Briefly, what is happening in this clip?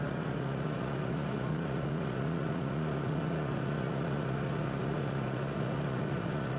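Honda EU2200i inverter generator's single-cylinder engine, running on propane, pull-started.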